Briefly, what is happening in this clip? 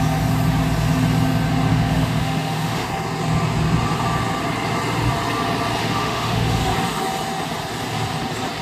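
Kobelco hydraulic excavator's diesel engine running steadily under load as the machine digs sand and swings its loaded bucket.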